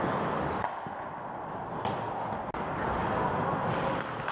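Ice hockey skates scraping and carving on the ice in a rink, with a few sharp clacks of sticks and puck.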